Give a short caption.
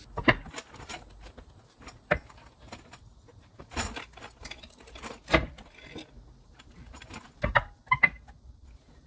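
Irregular metallic clinks and knocks of hands and tools on a motorhome's rear wheel hub as the wheel is worked off, with a few heavier thumps late on.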